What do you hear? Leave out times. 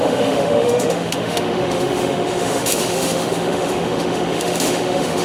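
Steady low room hum with scattered light clicks and scrapes of a meal being eaten.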